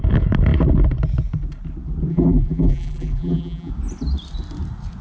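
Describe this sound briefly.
Wind buffeting the microphone in uneven low rumbles.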